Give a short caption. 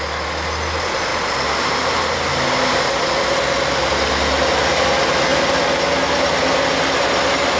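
JR Kyushu KiHa diesel railcar pulling away from the station, its diesel engine running and working harder as the train accelerates.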